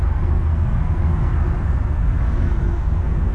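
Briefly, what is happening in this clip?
Steady low rumble of a car driving slowly, with engine and road noise.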